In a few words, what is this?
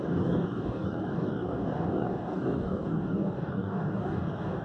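rushing air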